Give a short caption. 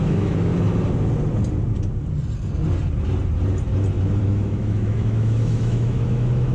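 1985 GMC 3500's 6.2-litre Detroit Diesel V8 running under load while driving, heard from inside the cab.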